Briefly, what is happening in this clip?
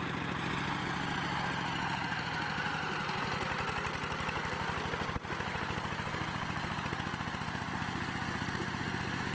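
Two-wheel power tiller's single-cylinder diesel engine running steadily under load with a rapid chugging beat.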